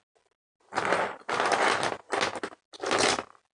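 Four bursts of rustling, crackling handling noise, as small plastic toys are picked up and moved about and the recording phone is shifted.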